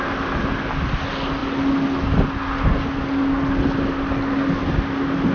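A steady engine hum, with wind buffeting the microphone.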